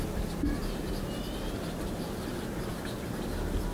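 Marker pen writing on a whiteboard: faint scratching strokes with a brief squeak, and a soft bump about half a second in.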